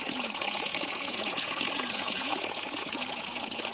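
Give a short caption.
Water running steadily from a village spring, a constant trickle and splash.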